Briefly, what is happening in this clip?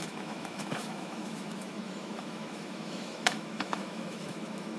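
Scattered light clicks and taps of a rhinestone-mesh and pearl-covered book cover being handled on a cutting mat, over a steady faint hum.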